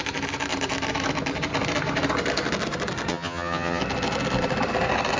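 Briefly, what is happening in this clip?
Sandscript sand drawing machine running at its top speed: a steady mechanical whir with a fast, dense rattle. The owner finds it noisy at this speed.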